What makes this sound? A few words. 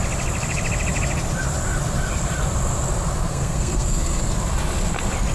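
insect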